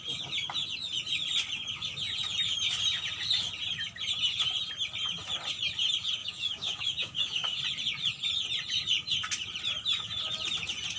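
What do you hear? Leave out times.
A coop of young kampung chickens peeping and cheeping continuously, many high-pitched calls overlapping.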